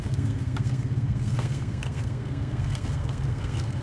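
Steady low engine drone of street traffic, with a few faint clicks and scrapes of a knife against a steel tray as a soft layered cake is cut.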